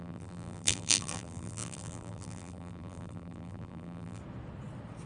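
Hard plastic model-kit parts handled between the fingers: two sharp plastic clicks about half a second in, then a few lighter ticks, over a steady low hum.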